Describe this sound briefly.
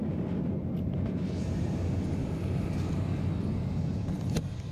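Shopping cart rolling over a store floor: a steady, loud low rumble from the wheels and rattling wire frame, carried straight into a camera riding on the cart.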